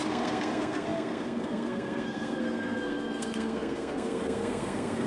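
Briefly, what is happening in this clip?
Scania N230UD double-decker bus's five-cylinder diesel engine and drivetrain heard from inside the passenger saloon while under way, with a low rumble and a whining note that rises and falls several times.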